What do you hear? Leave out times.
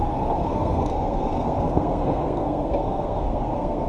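Steady wind and rolling noise of a bicycle ride picked up by a body-mounted camera: an even, low rush.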